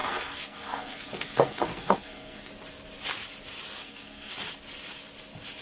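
Thin plastic bag rustling and crinkling as it is handled and pulled open, in short irregular crackles.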